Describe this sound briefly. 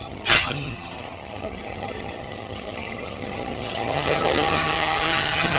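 Chainsaw cutting through the trunk of a yang (dipterocarp) tree.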